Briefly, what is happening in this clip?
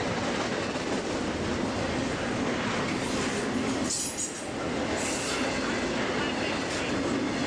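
Double-stack intermodal freight train rolling past at speed.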